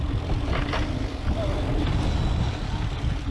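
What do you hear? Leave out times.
Mountain bike rolling along a dirt trail: a steady low rumble with an even hum, broken by scattered sharp clicks and rattles as the bike goes over bumps.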